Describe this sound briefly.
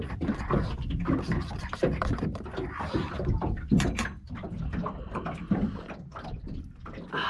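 Knocks and clatter of a small pot and its lid handled over a portable gas stove, with hot water poured into a mug.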